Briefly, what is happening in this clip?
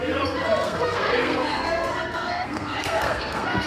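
Gym sounds of a basketball game: the ball dribbling and bouncing on the court amid overlapping spectator voices, echoing in a large hall.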